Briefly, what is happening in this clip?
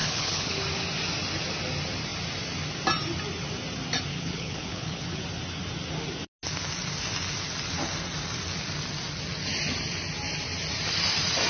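Beef steaks sizzling steadily on a hot teppanyaki griddle.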